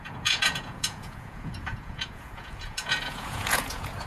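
Sharp metallic clicks and clinks of a motorcycle skid plate and its screws being handled and fitted by hand against the frame: a quick cluster of clicks about half a second in, then a few more around three seconds in.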